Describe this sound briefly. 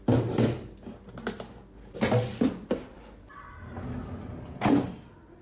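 Clear plastic food storage containers knocking against each other and being set down in a pull-out kitchen drawer, several sharp knocks.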